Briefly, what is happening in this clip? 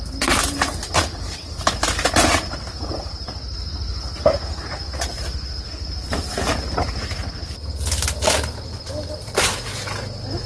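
Steady high insect drone, with scattered sharp knocks and clatters on top.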